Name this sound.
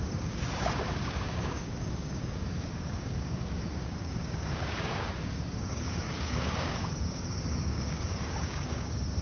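waves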